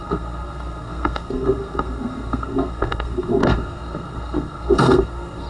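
Handling noises as a laptop motherboard and oscilloscope probe are moved around: scattered light clicks and taps, a sharp knock about three seconds in, which is the loudest sound, and a brief scraping rustle about a second and a half later.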